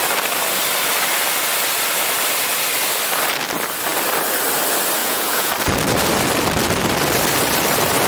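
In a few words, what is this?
wind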